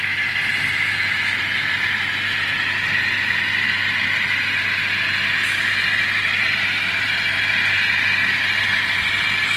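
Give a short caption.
Kato N scale model train running on the track: a steady whirr of the small locomotive motor and wheels on rail, slowly getting louder, with a few faint ticks.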